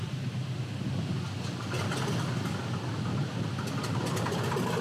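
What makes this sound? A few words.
engine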